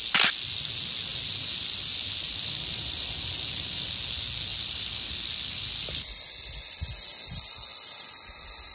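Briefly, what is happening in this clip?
Timber rattlesnake rattling its tail: a steady high buzz, its warning signal.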